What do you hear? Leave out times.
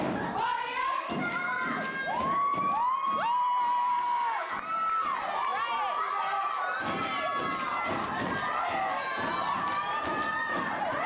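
A step team stomping and clapping in unison, a run of sharp thuds throughout, with loud voices shouting and chanting over the beat.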